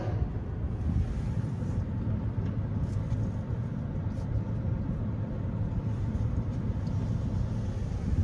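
PDQ LaserWash 360 PLUS touch-free car wash machine running, heard from inside the car: a steady low rumble with a hiss over it as its overhead arm travels around the car.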